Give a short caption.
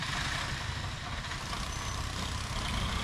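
Engines of waiting road vehicles, auto-rickshaws and a truck among them.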